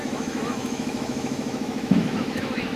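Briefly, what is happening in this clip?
An engine runs at a steady idle with a low, evenly pulsing hum, under faint scattered calls from players on the field.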